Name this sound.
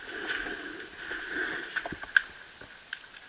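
rustling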